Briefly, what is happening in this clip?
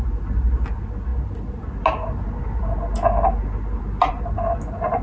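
Sharp, irregular clicks.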